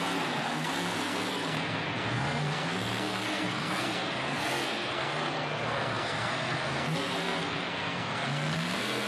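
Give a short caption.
Monster truck's supercharged V8 engine revving hard, its pitch climbing and dropping several times as the truck drives and jumps.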